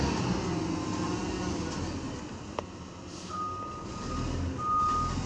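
Mack MR garbage truck's diesel engine running, with its reversing alarm giving two steady beeps in the second half. A single sharp click comes near the middle.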